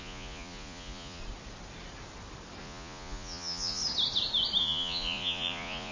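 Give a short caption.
A songbird singing.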